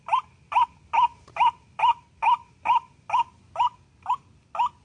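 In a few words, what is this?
waterhen call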